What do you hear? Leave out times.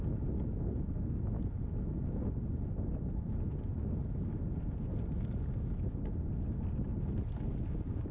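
Steady wind rumble on a bicycle-mounted camera's microphone while riding, mixed with the bicycle's tyres rolling over the road and a few light ticks.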